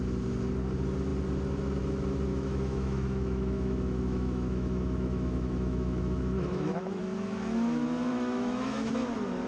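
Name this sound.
car engine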